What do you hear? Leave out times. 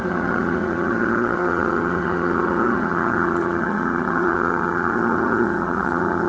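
Shortwave band noise from a 1936 RCA Victor 5T5 five-tube radio: a steady, hypnotic drone of many held tones with hiss. It is broken by a few sharp clicks.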